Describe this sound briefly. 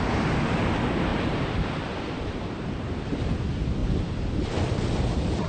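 Ocean surf washing onto a beach, with wind buffeting the microphone.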